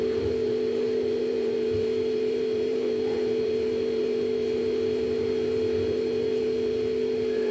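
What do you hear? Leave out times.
Steady background hum made of two constant low tones with fainter high ones above, unchanging throughout.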